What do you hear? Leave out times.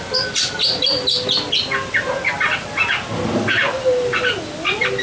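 Long-tailed shrike (pentet) singing a fast chattering run of short, high chirps, sparrow-like calls of the kind the species mimics.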